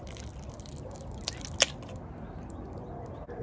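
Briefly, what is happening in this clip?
Aluminium drink can being handled and drunk from: faint drips and small clicks.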